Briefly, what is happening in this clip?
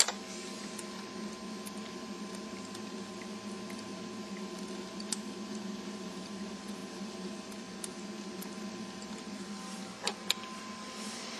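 Radial fan of a homemade tornado machine running steadily with a constant hum, broken by a few sharp clicks.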